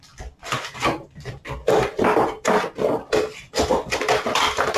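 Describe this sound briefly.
Hockey trading cards and their cardboard and plastic packaging being handled.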